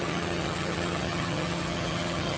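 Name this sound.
sawmill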